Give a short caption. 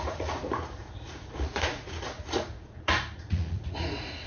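Low, indistinct voices in a small room, with scattered light clicks and knocks.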